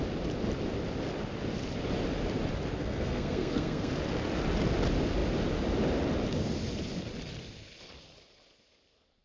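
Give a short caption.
Wind rushing and buffeting over the microphone of a camera carried by a skier descending at speed, with skis running on snow.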